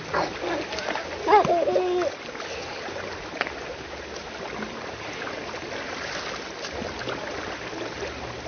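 Shallow rocky river running steadily, with a few small splashes from washing in the water. A short voice calls out about one and a half seconds in.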